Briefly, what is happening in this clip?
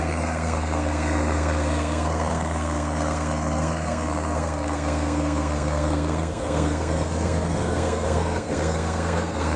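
Belarus 510 tractor's diesel engine running steadily under heavy load while pulling a cultivator deep through the soil, its exhaust blowing thick black smoke.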